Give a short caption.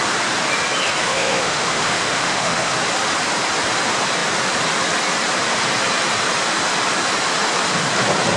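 Heavy downpour: a steady, dense hiss of rain pouring onto a wet street and trees.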